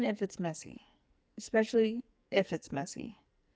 Speech > Solo speech
Calendar Wisdom – Vol. 1
A monthly dose of surreal and soulful wisdom—perfect for daily inspiration, audio reels, or comfort playlists. January “Begin, even if it’s messy. Especially if it’s messy. Clean starts are overrated.” February “Love doesn’t always knock. Sometimes it just leaves weird snacks at your door and hopes you notice.” March “Don’t trust the wind on a Tuesday. It carries rumors and old secrets.” April “It’s okay to bloom late. The moon doesn’t show up ‘til nightfall, and no one complains.” May “Water your weird. Seriously. Whatever makes you strange might just make you brilliant.” June “Sunshine is free, naps are legal, and you are allowed to feel good for no reason at all.” July “You are not behind. Time isn’t a race—it’s a dance. And you’ve got great moves.” August “Sweat is just your body crying happy tears because you’re alive and moving. Hydrate.” September “If you’re lost, ask the trees. They’ve been standing still long enough to notice everything.”
calendarwisdom, voiceaffirmations, Voiceover, weirdadvice